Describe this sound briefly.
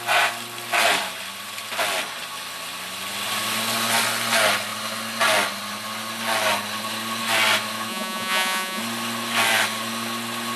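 Electric forage chopper running with its motor humming steadily while cassava stems are fed in and the blades chop them with many sharp cracks.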